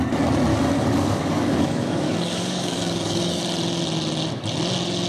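V8 hot rod pulling tractor's engine running hard at the end of a pull, then, after a cut about two seconds in, a pulling tractor's engine running steadily with a high hiss over it.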